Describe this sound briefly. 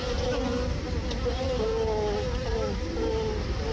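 Honeybees buzzing as they fly in and out of their hive: a faint hum of several overlapping wingbeats that waver and glide in pitch.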